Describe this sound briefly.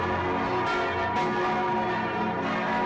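Large swinging church bell, the Stephanus bell, ringing close up in its belfry. Repeated clapper strikes over a continuous wash of overlapping bell tones. The sound is recorded through sound damping.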